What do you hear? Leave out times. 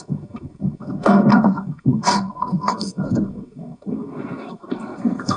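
Stunt scooter parts being handled and fitted together by hand: scattered light clicks, scrapes and rustles.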